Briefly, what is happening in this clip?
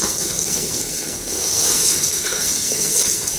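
Rustling of a polyester motorcycle jacket's fabric as it is lifted off a clothes rack on its hanger, held up and handled.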